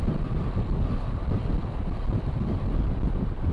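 Wind buffeting the microphone on a moving motorcycle: a loud, steady low rumble of rushing air.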